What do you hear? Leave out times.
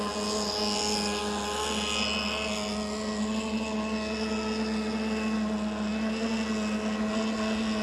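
Radio-controlled racing boat's CMB 26cc two-stroke petrol engine with tuned header and exhaust, running at speed with a steady high buzz whose pitch rises and falls a little as the boat runs across the water.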